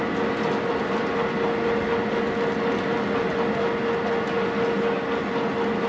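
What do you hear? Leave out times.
Steady machinery hum aboard a cargo ship, with a constant high tone over a low drone and no change in level.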